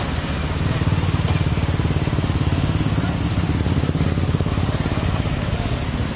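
Auto-rickshaw engine running at a fast, even putter close by.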